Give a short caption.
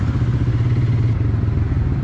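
Steady low rumble of a moving motor vehicle, engine and road noise.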